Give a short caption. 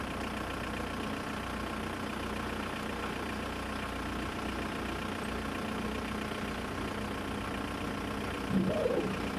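Vehicle engine idling steadily.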